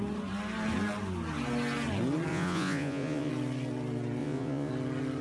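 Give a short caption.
Off-road vehicle engine revving hard under load through mud.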